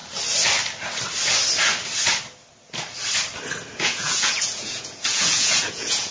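A black pug puppy sniffing hard at a bug on the floor, in a string of short, noisy snuffling breaths, a few a second, with a brief pause partway through.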